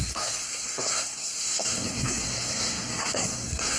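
A spatula scraping and knocking against a metal kadai in irregular strokes while stirring vegetables and tomato frying in it, with a faint sizzle underneath.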